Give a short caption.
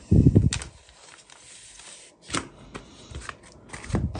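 Paper and plastic sleeves rustling and crinkling as comics and a print are handled in a cardboard box, with scattered small clicks.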